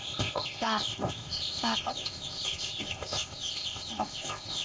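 Chickens clucking in short scattered calls, over a continuous chatter of rapid high chirps.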